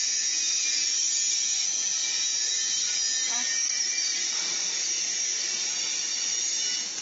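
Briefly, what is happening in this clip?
Welding positioner's turntable drive, an electric motor and gearbox, running with a loud, steady high-pitched whine and hiss.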